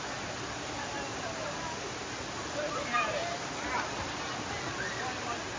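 Steady rush of water from a fountain cascading into a swimming pool, with people's voices calling out over it around the middle and a laugh at the end.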